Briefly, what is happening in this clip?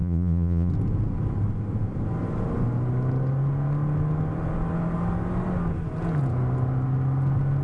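Fiat 500 Abarth's turbocharged 1.4-litre four-cylinder engine heard from inside the cabin, pulling hard under acceleration.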